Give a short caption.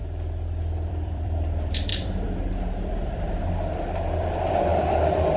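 Three sharp, single clicks of a dog-training clicker marking the dog's moves, among soft knocks and scuffles of the dog's paws in and around a fabric suitcase.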